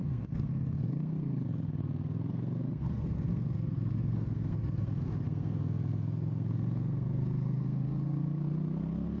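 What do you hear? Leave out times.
CFMOTO 800NK Advanced's parallel-twin engine pulling hard through the gears.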